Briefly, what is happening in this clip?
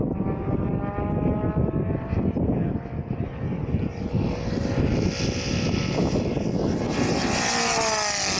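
The 300cc inline four-cylinder engine of a giant-scale radio-controlled P-51 Mustang runs in flight as the model makes a flyby.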